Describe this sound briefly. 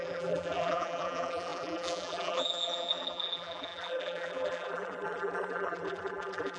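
Basketball game sound in a large arena: a ball dribbling on a hardwood court under steady crowd voices and chanting.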